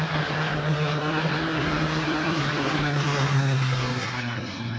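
Piston-engine propeller aircraft in flight: a steady engine drone that fades somewhat over the last second or so.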